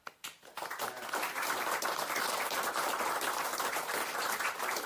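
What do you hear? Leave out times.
Audience applauding.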